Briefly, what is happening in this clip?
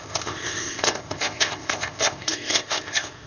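Irregular plastic clicks and small knocks from an Amstrad DRX890 Sky receiver's case as its plastic panel and clips are handled and prised at by hand, over a steady low hum.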